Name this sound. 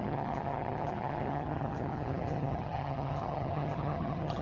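ambient noise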